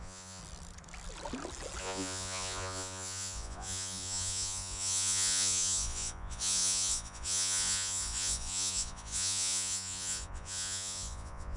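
Okuma Cymar C30 spinning reel working under the load of a hooked golden trevally: a fast ratchety whirr of the gears and drag that grows loudest about five and a half seconds in and breaks off briefly twice.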